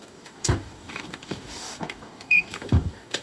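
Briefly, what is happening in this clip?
Handling noise.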